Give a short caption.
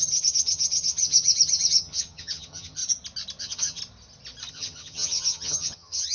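Little spiderhunter (sogon) calling with its beak open.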